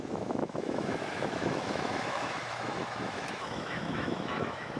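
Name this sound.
jet engine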